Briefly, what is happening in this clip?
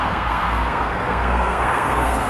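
Street traffic on a wide city avenue.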